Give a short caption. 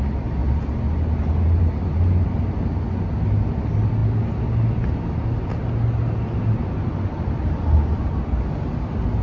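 City street background with a heavy vehicle's engine rumbling.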